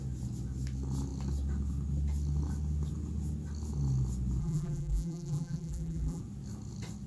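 Long-haired tabby cat purring close to the microphone, a low steady rumble that fades out about five seconds in, with scratchy rustling from hands stroking its fur.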